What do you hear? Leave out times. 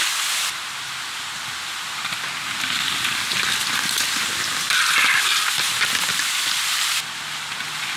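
Aggressive inline skate wheels rolling over rough concrete, a gritty hiss that swells and fades several times, with a few sharp clacks of skates hitting the ground.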